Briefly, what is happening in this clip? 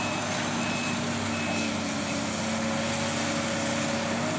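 Hydraulic excavator running steadily with a held engine and hydraulic tone while it tears down a brick and timber building, the wreckage crunching, cracking and falling in irregular crashes.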